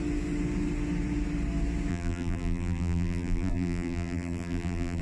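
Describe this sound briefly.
Heavy diesel engine running steadily, its pitch shifting slightly now and then as the revs change.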